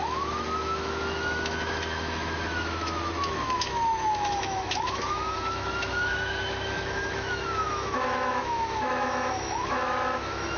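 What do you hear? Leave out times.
Fire engine siren wailing, heard from inside the cab over the truck's engine drone.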